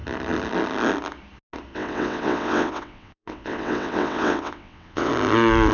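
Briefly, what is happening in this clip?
Comic fart noises: three short raspy ones.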